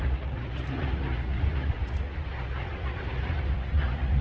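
P-51 Mustang's V-12 piston engine droning steadily as the fighter flies past.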